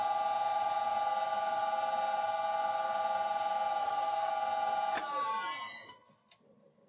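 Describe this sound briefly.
Old Karger lathe running at its top speed of 600 RPM with a steady high-pitched whine and a slight vibration, which the owner hopes a new belt will cure.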